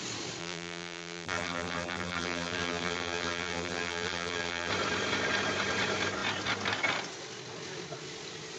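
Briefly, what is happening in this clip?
Lathe running with a rotavator hub spinning in its chuck.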